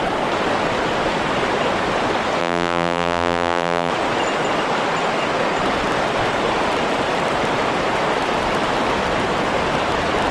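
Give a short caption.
Fast-flowing mountain stream water, a steady, even rush that does not change.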